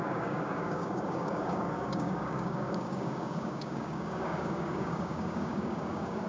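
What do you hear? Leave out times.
Twin rear-mounted Honeywell TFE731 turbofans of a Hawker 900XP business jet climbing out after takeoff.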